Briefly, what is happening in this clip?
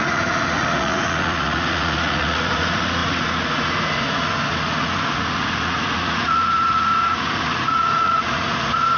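Caterpillar single-drum vibratory roller's diesel engine running steadily.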